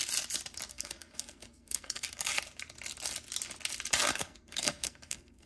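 Foil wrapper of a Topps Chrome Platinum baseball card pack being torn open and crinkled: a run of crackling rustles with several louder crackles.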